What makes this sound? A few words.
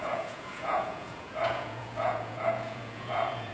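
dog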